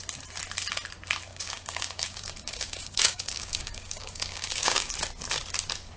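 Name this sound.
plastic wrapper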